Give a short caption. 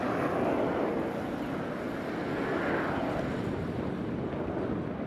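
Jet noise from a BAE Hawk's Adour turbofan as the jet flies manoeuvres overhead, a continuous rush that swells and fades in long waves as it passes.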